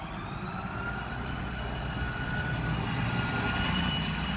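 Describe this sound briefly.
Karosa B961 articulated city bus pulling away from a stop.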